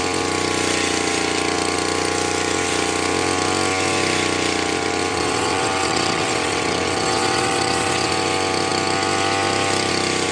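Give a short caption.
Small petrol engine of a RYU brush cutter running steadily at high speed while cutting grass.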